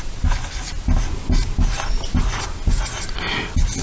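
Marker pen writing on a whiteboard: a quick run of short separate strokes as a word is printed out in capital letters.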